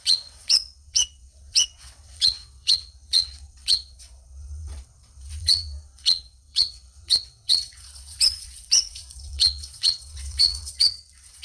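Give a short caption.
Cucak rawis bird calling.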